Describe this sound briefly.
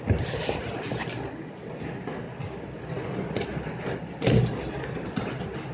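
A knife slitting packing tape on a cardboard shipping carton: tape crackling and cardboard scraping as the box is cut and handled.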